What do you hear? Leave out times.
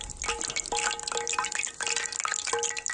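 Food frying in hot oil in a pan.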